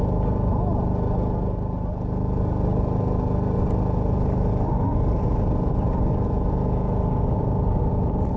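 Small fishing boat's engine running steadily at constant speed, with the steady hum of the motor underway.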